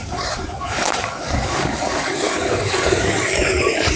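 Footsteps through grass and undergrowth, with leaves and stems rustling against the legs, and one sharp click about a second in.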